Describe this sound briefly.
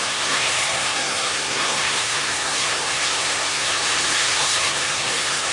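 Onion-tomato masala and boiled chana dal sizzling in a frying pan: a steady hiss, with a faint steady hum underneath.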